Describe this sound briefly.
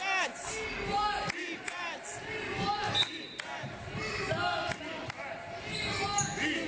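A basketball bouncing on a hardwood gym floor, echoing in a large hall, with people's voices calling over it.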